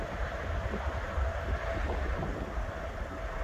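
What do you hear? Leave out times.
Jet aircraft engines running across an airfield: a steady whine over heavy wind rumble on the microphone.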